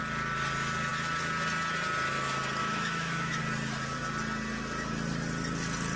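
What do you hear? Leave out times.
Toro zero-turn mower engine running steadily as it drives past towing an Agri-Fab tow-behind plug aerator, with a higher whine over the engine note.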